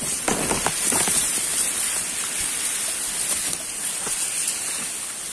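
A hiker's footsteps and the rustle of tall grass brushing against him, a dense run of short crackling strikes that is loudest about half a second in. Under it runs a steady high-pitched hiss.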